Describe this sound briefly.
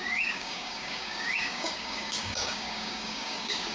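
Metal ladle clinking and knocking against an aluminium pan of palm-sugar syrup as the syrup is ladled out for straining, a scatter of light irregular clinks.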